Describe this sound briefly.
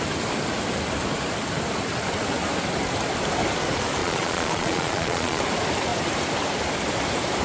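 Fast-flowing river water rushing over rocks: a steady, unbroken rush.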